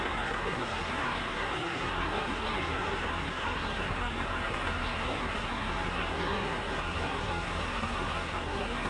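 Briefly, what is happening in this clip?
Small crawler dozer's diesel engine running steadily under load as it pushes soil and stone with its blade.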